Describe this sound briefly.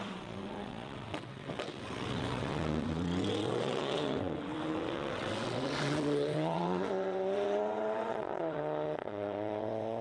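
Modified performance cars accelerating hard away, their engines revving up with rising pitch and dropping back at each gear change, one after another.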